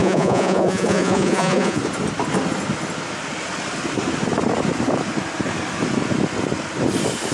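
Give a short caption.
1996 John Deere 710D backhoe loader's diesel engine running while the backhoe is worked.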